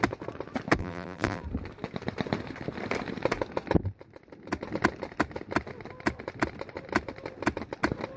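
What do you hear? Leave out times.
Paintball markers firing in quick, irregular shots: the player's own marker close by among many shots from across the field.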